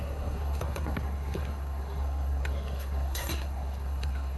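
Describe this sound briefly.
A hand tool prying and scraping under asphalt shingles, loosening them from their nails, with scattered sharp clicks and knocks.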